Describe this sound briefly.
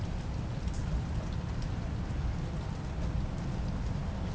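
Steady rain falling, with many small sharp drop ticks over an even hiss and a low rumble underneath.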